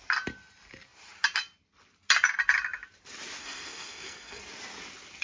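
Wood's Ware Beryl earthenware plates clinking against each other as they are set down and stacked: several sharp clinks, each with a brief ring, the loudest cluster a little after two seconds in. After that comes a steady rustle of packing material.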